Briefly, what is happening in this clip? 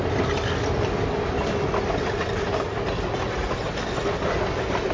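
Freight train of tank cars rolling past close by, its wheels clacking over rail joints in a steady run of clicks.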